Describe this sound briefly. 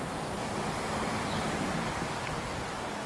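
Steady rush of wind through street trees and over the microphone.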